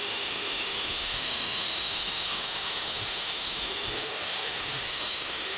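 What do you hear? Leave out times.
Electric angle grinder with a cut-off disc cutting through a hardened steel piston pin, a steady loud grinding hiss. The motor's pitch wavers, dipping and recovering a few times as the disc works through the metal.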